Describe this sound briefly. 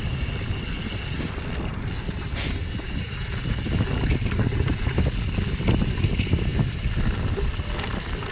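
Wind buffeting the microphone over the low rumble of a cyclocross bike's tyres on a dirt trail.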